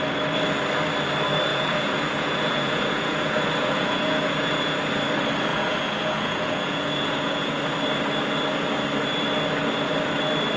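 Kenwood food processor motor running steadily with a whine, its blade grinding roasted peanuts into a thick, oily paste. It is switched off and stops abruptly near the end.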